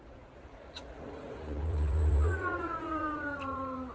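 A long hummed "mmm" from a person eating fruit. It starts about one and a half seconds in, holds for about two and a half seconds and sinks slowly in pitch, with a small click about a second in.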